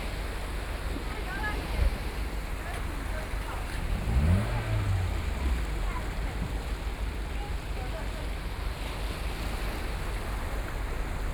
Night on the coast, Traffic Sound, Sound of the waves
New Taipei City, Taiwan, 29 July 2014, 19:19